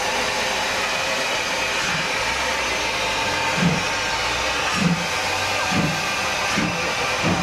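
Steam locomotive 50 622, a two-cylinder 2-10-0, hissing loudly as steam escapes from around its cylinders, with its exhaust beats starting about halfway through and quickening as it gathers speed.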